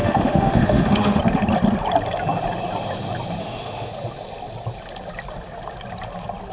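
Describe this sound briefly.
Scuba exhaust bubbles from a diver's regulator, heard underwater.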